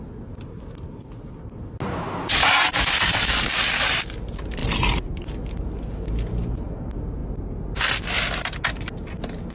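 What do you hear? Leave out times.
Close-up eating and food-handling sounds: biting and chewing a cheeseburger, the soft bun pulled apart by hand, and paper wrapping rustling, in irregular bursts over a steady low rumble.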